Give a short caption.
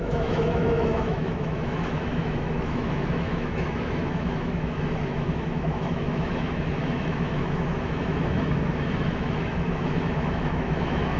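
Mumbai Tejas Rajdhani Express passenger train running on the track: a steady rumble and rattle of the coach.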